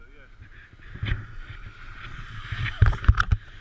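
Wind rumbling on the camera microphone, with a quick cluster of knocks and clatter near the end.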